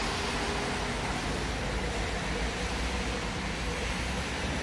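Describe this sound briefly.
City street traffic: cars and other motor vehicles driving past.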